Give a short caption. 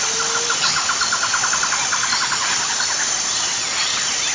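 Birdsong over a steady high-pitched whine.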